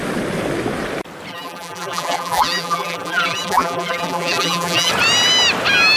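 Surf washing on a beach briefly, then gulls calling. There are two sharp rising calls about a second apart, followed by a quick run of harsh calls near the end.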